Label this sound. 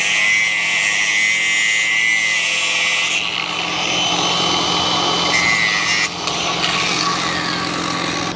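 power saw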